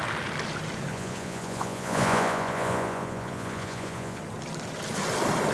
Medveja, Medveja, waves@beach
waves washing the beach in Winter time.